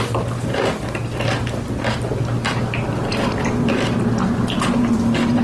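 A person chewing a bite of pickle with the mouth closed: faint, irregular crunchy clicks, several a second.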